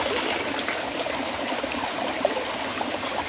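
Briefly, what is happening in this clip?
Shallow mountain stream running over rocks: a steady rush and trickle of water.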